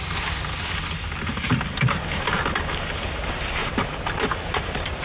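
A car's engine idling inside the stopped cabin, a low steady rumble, with scattered rustles and small knocks as passengers move in the back seat.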